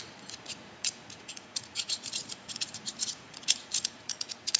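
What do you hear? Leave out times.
A thin utility knife blade scraping and ticking in the slots of a steel ER32 collet, picking out packed dust.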